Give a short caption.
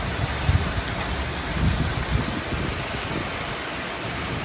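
Steady splashing hiss of water spraying and bubbling in aerated live bait tanks, with irregular low bumps and rumbles underneath.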